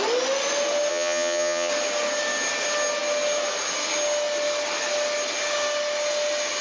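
Dyson DC33 upright vacuum cleaner switched on in hard-floor mode and passed over a tile floor. Its motor whines up to speed within half a second, runs steadily, and winds down with a falling whine near the end after it is switched off.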